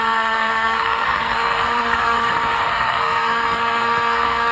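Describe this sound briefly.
2001 Yamaha YZF-R1's inline-four engine running hard at high revs, ridden on track. Its pitch rises and falls with the throttle.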